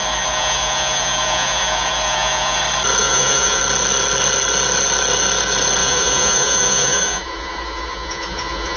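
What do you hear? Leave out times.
Milling machine spindle driving a 12 mm roughing end mill through cast iron: a steady machining whine with several high ringing tones.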